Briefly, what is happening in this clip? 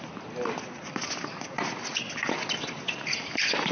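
Tennis ball struck by rackets and bouncing on a hard court during a doubles rally, with players' footsteps.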